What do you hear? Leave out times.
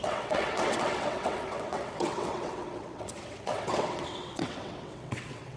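Tennis ball being struck by rackets and bouncing on a hard court during a serve and baseline rally.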